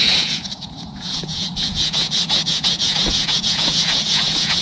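Fingers rubbing soil off a freshly dug silver coin close to the microphone: a scratchy rubbing with a fast run of small clicks.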